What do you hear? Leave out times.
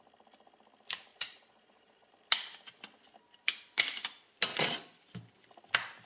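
Steel knife blade prying at the edge of a JBL Flip 5 speaker's fabric-covered grille: scattered clicks and snaps with several longer scraping strokes as the grille is worked loose from the plastic body.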